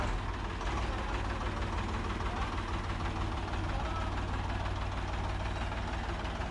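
Ford 3000 tractor's three-cylinder engine running steadily with a fast, even chug as the tractor is driven slowly forward.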